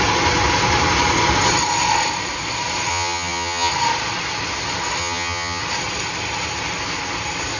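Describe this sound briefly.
Large vertical band sawmill running and sawing a teak log, a steady mechanical noise.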